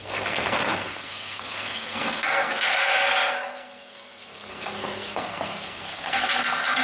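Green plastic bottle caps rattling and rubbing as they tumble around the stainless-steel bowl of a rotary cap dispenser, over a steady low hum.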